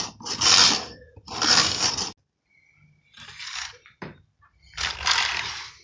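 Carriage of a 1940s–50s Necchi Mini knitting machine pushed by hand back and forth along the needle bed, in about five short noisy strokes with uneven gaps and a sharp click about three and a half seconds in. The machine is knitting rows again after a needle jam has been cleared.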